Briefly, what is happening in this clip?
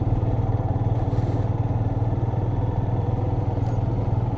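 A vehicle's engine running steadily at an even pace while under way on a rough track.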